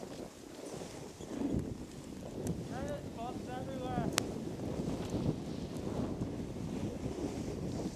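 Wind rushing over the microphone and skis hissing on snow during a downhill ski run. About two and a half seconds in, a high voice calls briefly in a run of short rising-and-falling notes, ending with a sharp click.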